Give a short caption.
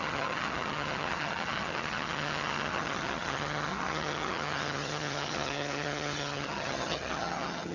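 Pickup trucks revving hard during burnouts.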